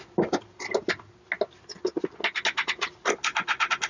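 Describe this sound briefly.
Pine boards and nails being handled on a wooden workbench.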